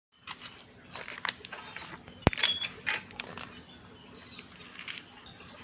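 Clicks, knocks and rattles of a plastic pet carrier being handled, starting about half a second in, with one sharp click about two and a half seconds in, over faint bird chirps.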